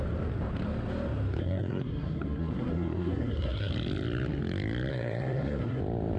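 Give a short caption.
Can-Am ATV engine running hard and revving up and down through the throttle as it is ridden over a rough dirt track, with wind rushing over the onboard microphone.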